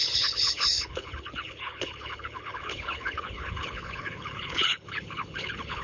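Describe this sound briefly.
A large flock of broiler chickens clucking and cheeping continuously, many birds at once, over a low rumble.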